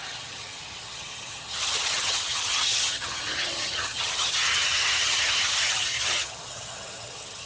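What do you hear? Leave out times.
Water hissing from a garden hose spray nozzle as it rinses the coil fins of a Bryant air-conditioner condenser.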